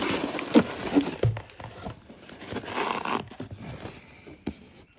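Cardboard shipping box being opened and handled by hand: flaps scraping and rustling with a few sharp knocks, dying down near the end.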